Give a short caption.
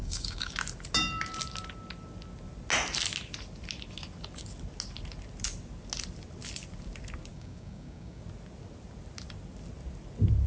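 Thin plastic piping bag crinkling and crackling as it is squeezed empty of glue and handled, with scattered sharp clicks.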